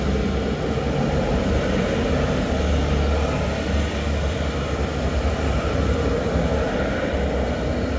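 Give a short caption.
Road traffic going past: auto-rickshaws, cars and motorbikes on a two-lane road, with a steady low rumble.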